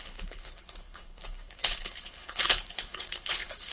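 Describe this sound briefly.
Foil trading-card pack wrapper being torn open and crinkled by hand.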